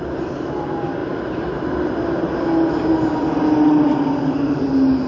Soundscapes > Urban
voice 14-11-2025 2 tram
Rattikka, Tram, TramInTampere